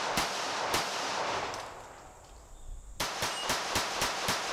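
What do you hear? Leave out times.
Nighthawk Custom Fire Hawk .45 ACP 1911 pistol with a single-port compensator being fired.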